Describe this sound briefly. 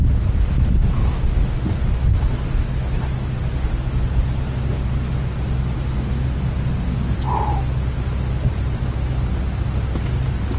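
Steady high-pitched drone of insects.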